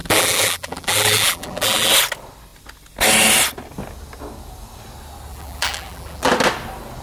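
Cordless ratchet spinning out 8 mm bolts from the underside of a car's front bumper and splash shield, running in five short bursts of about half a second each. Two sharp clicks follow near the end.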